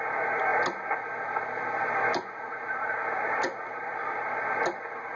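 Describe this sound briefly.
Static hiss from a ham radio transceiver's speaker.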